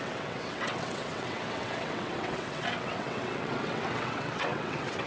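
Meat skewers sizzling over an open charcoal fire: a steady, spitting hiss, with a few short clicks about a second in, near three seconds and near the end.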